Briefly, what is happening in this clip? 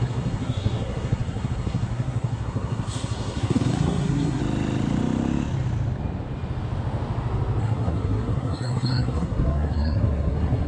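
Motorcycle engine running steadily beneath the rider at low road speed, a fast low throb of firing pulses, with city traffic around.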